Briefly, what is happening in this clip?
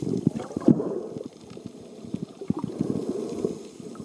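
Muffled water sloshing and gurgling around an iPhone in a waterproof case, recorded while it moves underwater. The sound comes in irregular surges.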